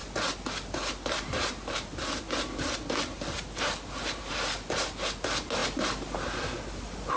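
A hand rubbing shaving-soap lather over a bearded face, a run of faint quick rubbing strokes, several a second; the lather is not building properly. About seven seconds in comes one loud exasperated breath out, about a second long.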